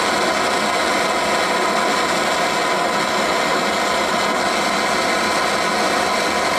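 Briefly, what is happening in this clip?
Small gas burner's flame running with a steady, unbroken hiss as a drinks can is heated over it.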